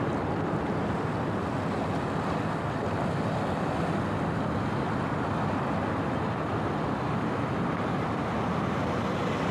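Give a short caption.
Steady wind blowing: an even rushing noise with no distinct events.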